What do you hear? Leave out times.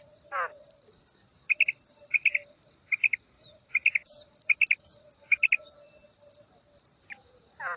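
Female common quail (batair) calling.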